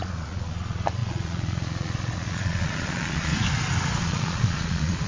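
A steady low outdoor rumble that grows a little louder in the middle, with a brief faint squeak about a second in.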